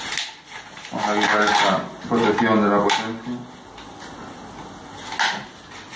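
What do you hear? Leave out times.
Hands handling a new mountain bike's handlebar and its plastic packaging, with a few sharp clicks of parts being fitted.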